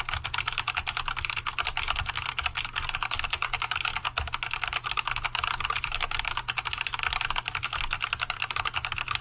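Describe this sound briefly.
Continuous fast typing on an Archon AK87 mechanical keyboard with stock, unlubricated Tealios V2 linear switches and Leopold keycaps.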